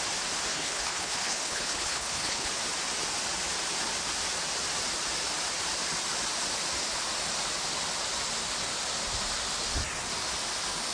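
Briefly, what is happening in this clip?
Steady rush of water from a small waterfall and a mountain stream running among boulders.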